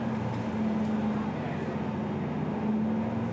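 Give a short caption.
Ferry engine running steadily under way, a low drone heard on board.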